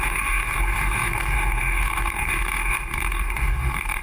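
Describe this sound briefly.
ATV engine running steadily under riding, heard from a camera mounted on the quad, with wind and trail noise over the microphone. The engine note shifts up and down with the throttle.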